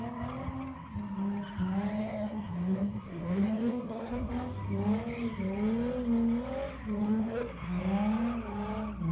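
Car drifting in circles, its spinning tyres giving off a continuous squeal. Under the squeal the engine is held high, its pitch swinging up and down about once a second.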